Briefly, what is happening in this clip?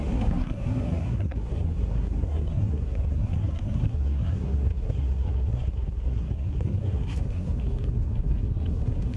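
Beechcraft Bonanza's engine idling, heard from inside the cabin as a steady low rumble while the plane rolls out along the runway after landing.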